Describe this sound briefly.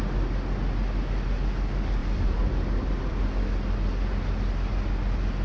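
Boat engine running steadily underway: a constant low hum with a broad rushing noise over it.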